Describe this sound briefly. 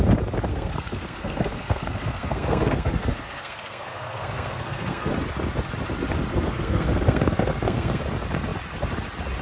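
AMC 360 V8 idling with a tapping noise from the engine.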